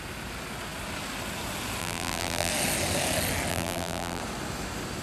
Sound effects > Vehicles
car rain 14
car, engine, rain, vehicle